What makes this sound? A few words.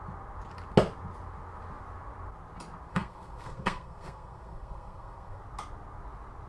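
connector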